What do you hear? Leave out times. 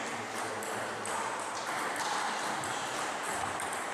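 Table tennis rallies: the celluloid/plastic ball clicking off rubber paddles and bouncing on the table in quick back-and-forth runs of sharp ticks, broken by pauses between points.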